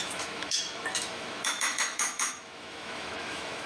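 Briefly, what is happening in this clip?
Metal spoon scraping and tapping against a stainless steel frying pan to knock softened onion out of it.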